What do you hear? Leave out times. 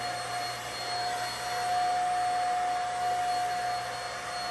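Red corded stick vacuum cleaner running steadily with a high motor whine as its nozzle goes over fabric sofa cushions.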